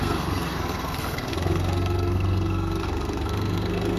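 Hero Destini 125 scooter's small single-cylinder engine running as the scooter pulls away and rides off, its note swelling for a while about one and a half seconds in.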